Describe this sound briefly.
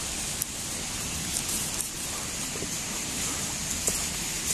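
Steady rush of a stream running over rocks.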